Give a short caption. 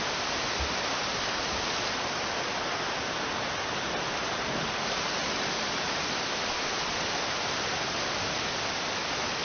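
Heavy rain falling steadily on water: an even, unbroken hiss.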